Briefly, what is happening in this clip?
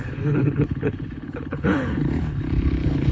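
Dirt bike engine revving up and down under load on a steep hill climb.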